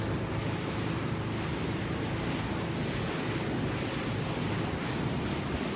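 Heavy wind buffeting the microphone aboard a moving motorboat, over a steady low engine hum and rushing water; the sound cuts off abruptly near the end.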